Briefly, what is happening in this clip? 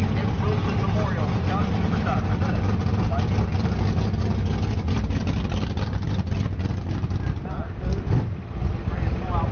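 A vehicle's engine runs with a steady low drone as it drives slowly.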